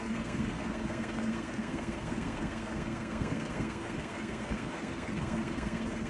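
Diesel shunting locomotive idling steadily: an even low hum with a held drone.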